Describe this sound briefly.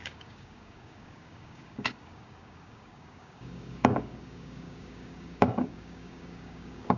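Rustling and clicking of a small cardboard box being handled and opened.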